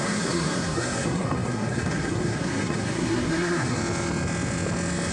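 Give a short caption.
1800cc jet ski engine running steadily under way, with wind on the microphone and rushing water.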